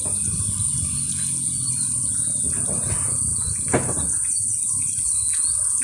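Insects trilling in a steady high-pitched chorus, with a few short bird chirps and one sharp knock about three and a half seconds in.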